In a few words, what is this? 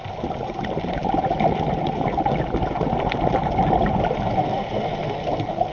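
underwater noise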